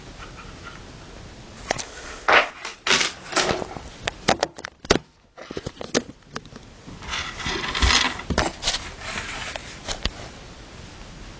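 A small padded camera pouch handled on a wooden table: scattered sharp clicks and knocks starting about two seconds in, then a stretch of rustling and scraping around eight seconds in.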